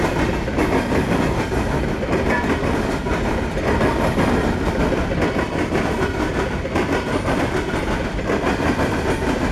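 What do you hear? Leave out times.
Steel-wheeled coal hopper cars of a freight train rolling past close by: a steady loud rumble with frequent wheel clicks and clacks.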